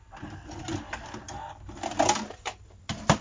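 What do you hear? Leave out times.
Akai VS-J700 VHS video player's tape transport mechanism working after stop is pressed: a button click, a short motor whir as the tape is unthreaded.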